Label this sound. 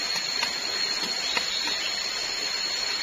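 bamboo tapping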